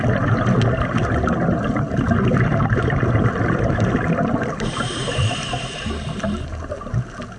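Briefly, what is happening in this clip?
Scuba diver breathing through a regulator underwater.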